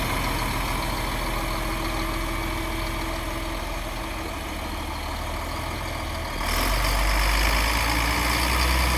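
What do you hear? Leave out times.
John Deere tractor's diesel engine idling steadily.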